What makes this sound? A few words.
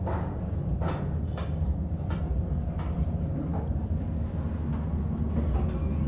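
knife chopping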